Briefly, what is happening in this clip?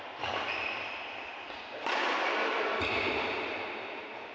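Badminton rally.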